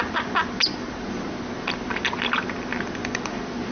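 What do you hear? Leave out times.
Pet budgerigar chattering in quick chirps and squawks.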